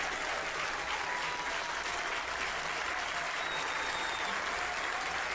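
Large concert audience applauding, a dense, steady clapping.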